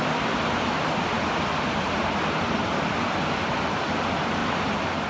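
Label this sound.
rushing noise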